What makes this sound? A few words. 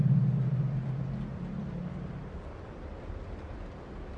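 hum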